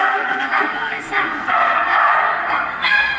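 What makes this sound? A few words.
dog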